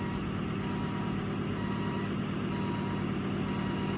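Steady drone of the truck's 6.7 Cummins diesel running, with the hydraulics lowering the forestry dump body. A faint short beep repeats about once a second.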